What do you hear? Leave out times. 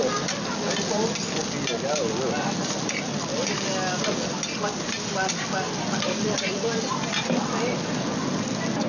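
Ramly burger patties and buns frying on a flat-top griddle, sizzling steadily.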